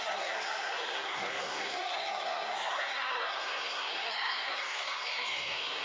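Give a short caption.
A basketball bounces repeatedly on a hardwood court during live play, amid players' calls and the chatter of people courtside. It all echoes in a large sports hall.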